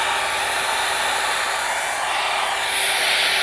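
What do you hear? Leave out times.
Small hand-held Conair hair dryer, used without its brush attachment, running steadily as it blows alcohol ink across a plastic sheet. A constant hum sits under the rush of air, and the rush rises and falls as the nozzle is moved about.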